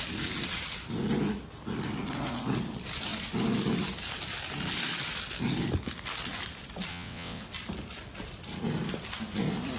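Two puppies, a Great Dane–poodle cross and a Chihuahua, play-growling during a tug-of-war over a toy, in repeated low growls about every second. A burst of scuffling comes about five seconds in.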